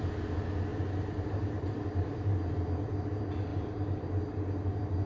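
A steady low mechanical hum and rumble, even throughout, with no distinct individual sounds.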